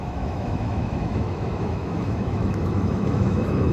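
Tram pulling into the stop, its low rumble growing louder as it comes alongside, with a faint steady high whine.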